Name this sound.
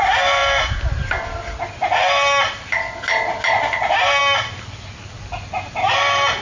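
chicken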